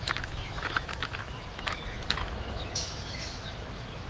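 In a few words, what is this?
pouring water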